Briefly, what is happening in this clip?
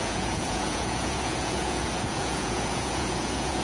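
Automatic car wash running: big rotating brushes scrubbing a van under water spray, over a steady low machine hum.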